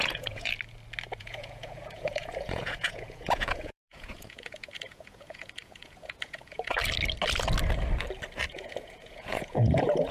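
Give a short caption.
Muffled water sloshing and gurgling around a camera held underwater.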